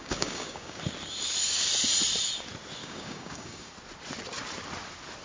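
Camp gear being handled during packing up: a single rushing hiss of about a second, starting about one and a half seconds in, with a few light knocks around it.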